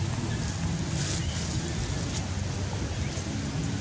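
Steady rushing outdoor background noise with a low rumble underneath.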